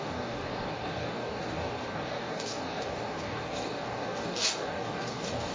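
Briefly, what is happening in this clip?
Steady mechanical room hum.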